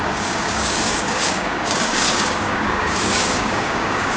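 Clear plastic wrap rustling and crinkling in several soft, irregular bouts as it is pulled off a piece of meat by hand.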